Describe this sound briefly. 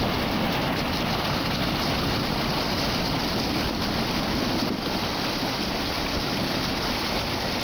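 Water gushing out of a fish-stocking chute into the water, a steady rushing splash.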